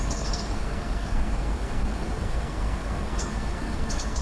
Viseu, fifth floor H06.30